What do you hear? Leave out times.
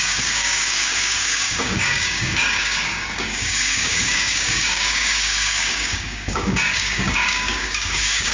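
Automatic sachet-packing line for fasteners running.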